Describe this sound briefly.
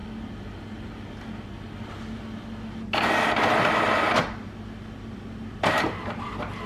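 HP Envy Pro 6455 all-in-one inkjet printer running a copy job, its document feeder pulling the original through the scanner while the print mechanism feeds and prints a page. It is a steady mechanical whirr with a low hum and frequent short clicks.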